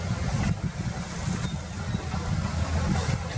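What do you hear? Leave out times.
Diesel engines of Komatsu PC210 crawler excavators running steadily as they dig and swing loads, with a few sharp knocks from the machines working.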